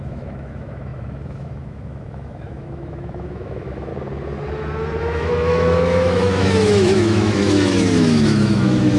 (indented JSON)
{
  "title": "Brands Hatch GP Circuit, West Kingsdown, Longfield, UK - WSB 1998 ... Superbikes ... Qual ...",
  "date": "1998-08-01 11:00:00",
  "description": "World Superbikes 1998 ... Superbikes ... qualifying ... one point stereo mic to minidisk ... the days of Carl Fogarty in his pomp ...",
  "latitude": "51.35",
  "longitude": "0.26",
  "altitude": "151",
  "timezone": "Europe/London"
}